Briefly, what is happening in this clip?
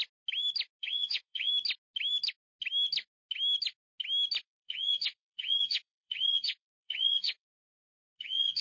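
Prinia (prenjak) calling.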